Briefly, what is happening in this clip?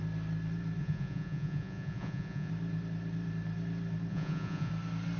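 BMW E46 M3's S54 straight-six idling steadily, an even, unchanging hum, on a car with about 260,000 km.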